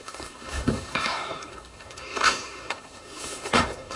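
Faber-Castell Polychromos metal pencil tin being handled and opened: a few soft taps and rustles, then a sharp click a little before three and a half seconds in as the hinged lid comes open.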